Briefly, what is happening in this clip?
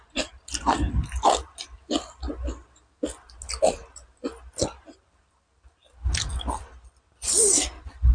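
Close-miked mouth sounds of eating by hand: irregular chewing with crisp crunches of fresh cucumber and rice with chicken curry.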